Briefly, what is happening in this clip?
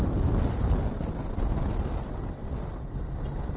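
Wind rushing over the microphone of a moving Triumph Tiger 660 motorcycle.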